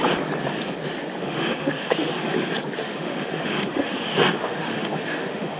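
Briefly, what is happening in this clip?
River water splashing around a kayak.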